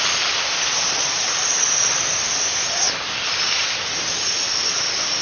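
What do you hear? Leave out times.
Steady hiss of a small waterfall splashing onto a rock ledge.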